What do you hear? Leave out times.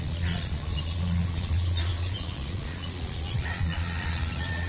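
Outdoor rural ambience: birds chirping now and then over a low rumble, with a steady high-pitched whine throughout.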